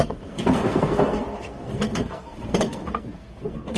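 Old Dometic two-way RV refrigerator being wrestled out of its cabinet: its sheet-metal casing knocking and scraping against the opening in a run of irregular clunks, with a longer scrape about a second in.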